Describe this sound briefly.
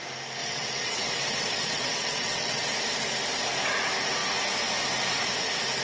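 Stainless steel pipe making machine running: a steady, loud mechanical hum and hiss, with a few brief high sweeps that fall in pitch.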